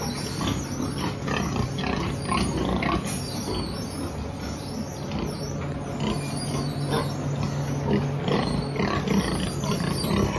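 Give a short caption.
Many penned pigs calling at once, a busy, continuous din with frequent clicks and knocks.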